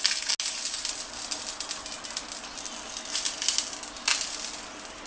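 Tomatoes searing in hot oil in a pan: a steady sizzle with irregular crackling spits.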